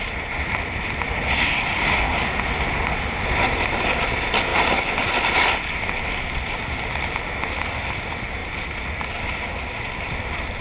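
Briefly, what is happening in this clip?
Steady rush of sliding over packed snow on a downhill run, mixed with wind on the microphone.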